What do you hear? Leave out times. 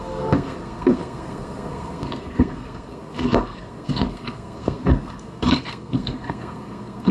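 A wooden spoon stirring granola into yogurt in a glass bowl.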